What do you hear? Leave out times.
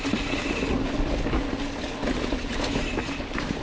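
Yeti SB115 mountain bike rolling along a dirt trail covered in dry leaves: continuous tyre and leaf noise with frequent small rattles and knocks from the bike over roots and rocks.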